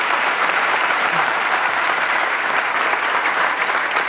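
Audience applauding steadily with scattered cheers, in reaction to a correct mind-reading reveal.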